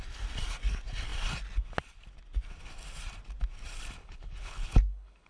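Handling noise on a helmet-mounted camera: a gloved hand rubbing and knocking against the camera, with a heavy thump about four and a half seconds in, then the sound cuts off suddenly.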